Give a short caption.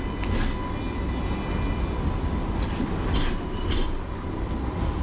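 Sydney Light Rail Alstom Citadis trams rolling slowly through a tight street-corner curve: a long, high wheel squeal holds steady, rises a little in pitch.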